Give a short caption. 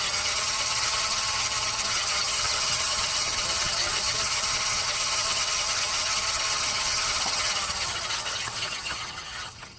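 Electric motor and gear train of a scale RC crawler car whining steadily as it drives.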